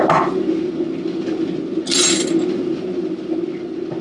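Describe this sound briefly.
Clanking of a stainless steel steamer pot, its lid and the dish as the steamed egg is taken out.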